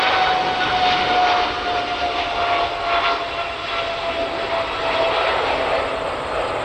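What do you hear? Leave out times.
Airbus CC-150 Polaris (A310) jet engines.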